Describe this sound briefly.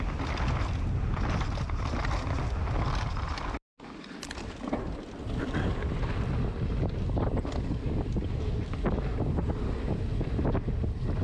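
Wind buffeting the camera microphone over the rumble of a mountain bike running down a dirt trail, with small knocks and rattles.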